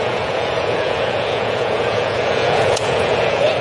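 Steady ballpark crowd murmur, swelling slightly as the pitch comes in, then one sharp pop about three seconds in: the pitched baseball smacking into the catcher's mitt on a taken pitch.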